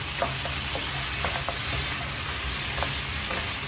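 Bone-in mutton pieces sizzling as they fry in a little oil in a nonstick wok, stirred with a wooden spoon that scrapes and knocks a few times against the pan. The meat is in its final light fry, in the fat it has released once its cooking water has dried off.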